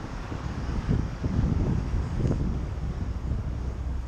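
Airflow buffeting the camera microphone of a paraglider in flight: a gusty, uneven low rumble of wind noise.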